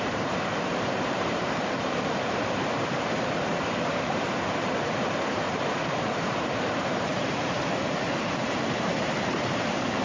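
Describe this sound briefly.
Steady rushing of river rapids, whitewater pouring over rocks.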